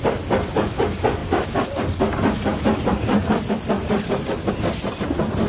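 Narrow-gauge steam tank locomotive pulling away and passing close by, its exhaust chuffing in an even beat of about five a second over the hiss of steam escaping around the cylinders. The hiss thins out in the second half as the coaches roll past.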